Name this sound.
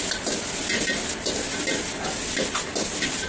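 wok stir-frying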